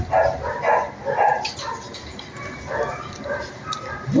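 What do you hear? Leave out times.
Dogs barking in a shelter kennel.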